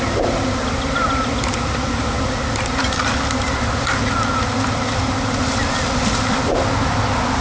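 Honey bee swarm buzzing, a steady dense hum of many flying bees, with a few light knocks scattered through it.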